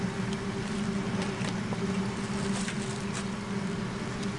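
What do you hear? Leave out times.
Steady low hum of commercial cooking equipment.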